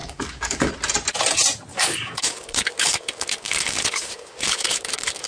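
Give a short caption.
Plastic Connect Four discs clicking and clattering as they are handled and dropped into the upright grid.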